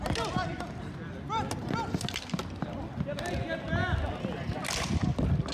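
Ball hockey sticks cracking against the ball and the sport-court tiles during play: a series of sharp smacks, the loudest about four and a half seconds in.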